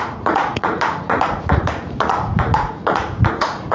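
Table tennis rally: the celluloid-type ball clicking sharply off the rubber bats and bouncing on the table in a quick, even rhythm of several clicks a second.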